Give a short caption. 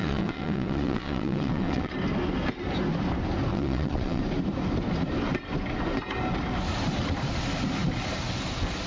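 A train of passenger coaches rolls past close by, its wheels clacking over the rail joints in a string of uneven clicks over a steady rumble of running gear.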